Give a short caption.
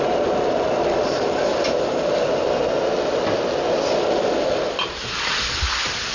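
Gas wok burner running at full flame with a steady rushing sound while the sweet and sour sauce sizzles.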